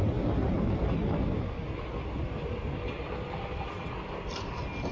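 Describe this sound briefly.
Caterpillar 955L crawler loader driving on its steel tracks.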